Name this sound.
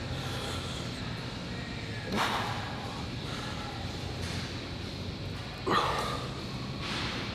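breathing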